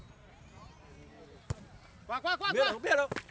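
Two sharp slaps of hands striking a volleyball, a light one just after the start and a louder one near the middle, followed by players shouting loudly during the second half.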